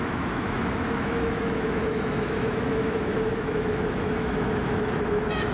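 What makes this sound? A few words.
crow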